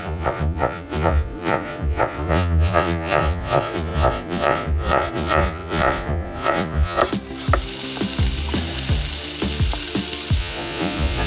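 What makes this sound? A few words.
chopping, frying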